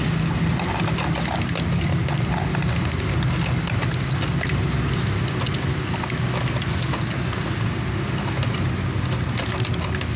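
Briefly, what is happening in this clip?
Several cats crunching dry kibble at close range, a run of small crackly clicks over a steady low rumble.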